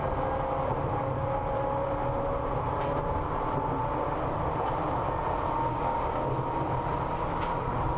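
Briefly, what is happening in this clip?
Seibu 101 series electric train running, heard aboard motor car MoHa 247 with its resistance-controlled traction motors.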